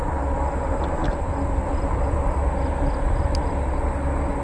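Steady riding noise from a RadRover fat-tire e-bike on asphalt: wind rumbling on the action camera's microphone over the hum of the fat tires rolling, with a couple of faint clicks.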